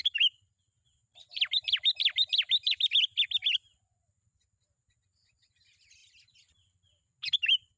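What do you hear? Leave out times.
Sooty-headed bulbul (kutilang) singing energetically.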